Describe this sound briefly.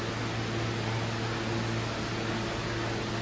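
R160A subway train standing at the platform, its air-conditioning and auxiliary equipment giving a steady hum with a strong low drone and several fainter tones above it.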